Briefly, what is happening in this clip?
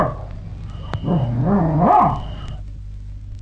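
A dog barking in short runs of one to four barks, over a steady low hum.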